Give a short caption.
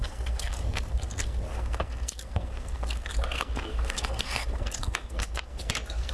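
Metal spoon scraping and clicking against the inside of a small metal tin as stiff food is dug out, which she finds hard to scoop. The sound is loud and ear-grating.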